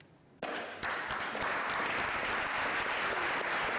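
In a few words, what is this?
applause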